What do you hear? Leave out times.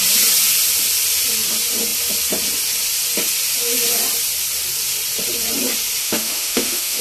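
Food sizzling in hot oil in a pan with a steady hiss, while a spoon stirs and clicks against the pan.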